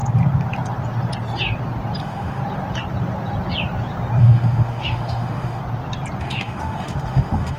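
Black cat eating wet tuna and crab pâté from a bowl, with small chewing and licking clicks. Birds chirp in short falling notes in the background, over a steady low rumble that swells briefly about four and a half seconds in.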